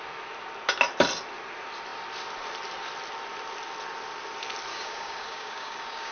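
A quick run of clinks and knocks about a second in, the last and loudest a sharp clink, as a metal measuring spoon and a glass soy sauce bottle are put down on a wooden board. After that only a low steady hiss with a faint hum.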